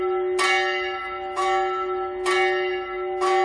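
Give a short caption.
A small 230 kg church bell swinging and ringing.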